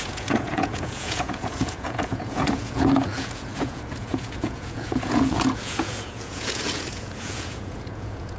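Irregular knocks, scrapes and rustles of a plastic bucket and groundbait bag being handled on concrete steps, a few louder knocks among them, over a steady low rumble of road traffic.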